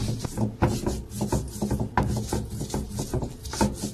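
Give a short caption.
Sil-batta stone roller grinding coriander, green chilli, garlic and cumin on the flat grinding stone: a steady scraping rasp of quick back-and-forth strokes, with a few sharp knocks.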